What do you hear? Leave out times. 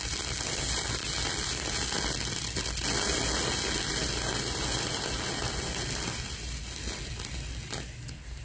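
A red wax candle, burned down into a pool of its own melted wax, crackling and sizzling at the wick.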